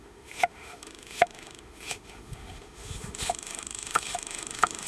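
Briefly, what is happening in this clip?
Knife chopping a raw onion on a thick wooden cutting board.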